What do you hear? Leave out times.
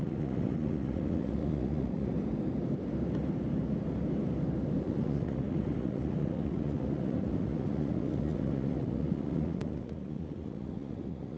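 Steady cabin noise of an Airbus A319 in the climb after takeoff: engine and airflow drone heard from a window seat over the wing.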